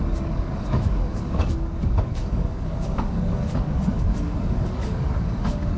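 Steady low rumble of the narrow-gauge Kalka–Shimla toy train running, with sharp clicks and rattles from the wheels and carriage coming irregularly about twice a second.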